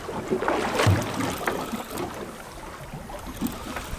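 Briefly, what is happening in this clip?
Water slapping against a fishing boat's hull on a choppy sea, with wind on the microphone and scattered knocks.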